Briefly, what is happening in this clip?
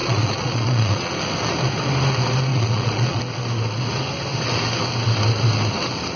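Oil-brushed marinated boneless chicken pieces sizzling steadily on a wire grill over an open gas flame.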